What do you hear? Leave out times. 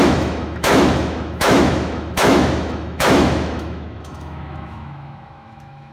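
AR-15 rifle fired semi-automatically, about twenty single shots, each echoing in an indoor range. One shot comes first.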